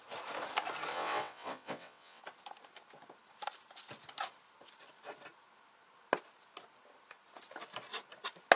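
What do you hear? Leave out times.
Sheet-metal parts of an old electric grill being handled and taken apart: irregular clicks and knocks of metal on metal.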